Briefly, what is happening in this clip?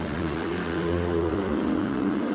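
Mitsubishi Fuso tractor head's 8M20 V8 diesel engine idling steadily.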